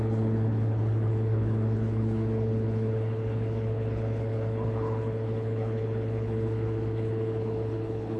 Berlin Wall of Sound, Steinstuecken 120909